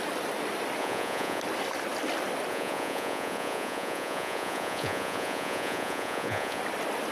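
A fast river's current rushing steadily, with a few faint ticks.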